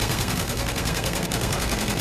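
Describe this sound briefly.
Sustained automatic gunfire.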